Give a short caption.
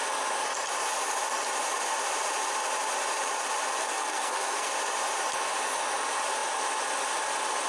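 Bench fume extractor fan running, a steady rushing hiss that starts abruptly and holds an even level throughout.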